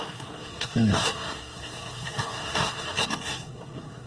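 A man chewing a mouthful of bacon cheeseburger, mostly quietly, with a short closed-mouth 'mm' of approval about a second in. A single sharp click comes just before it, and faint small mouth or wrapper noises follow.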